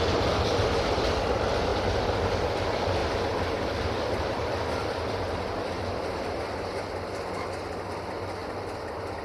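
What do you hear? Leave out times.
A train moving through the station.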